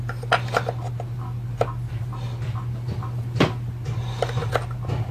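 Scattered light clicks and taps of a screwdriver and small parts being worked into a Stihl MS180C chainsaw's housing, the sharpest about half a second in and about three and a half seconds in, over a steady low hum.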